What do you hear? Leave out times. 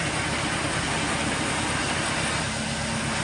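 Automatic log-sawing line running: a steady mechanical hum with several held tones.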